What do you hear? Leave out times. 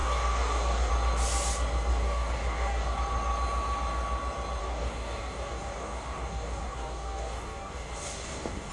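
Norfolk Southern diesel locomotive and its train passing close by.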